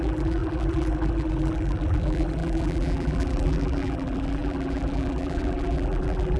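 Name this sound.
bus engine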